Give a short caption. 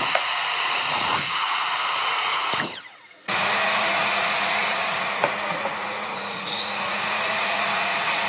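Power saws cutting wood.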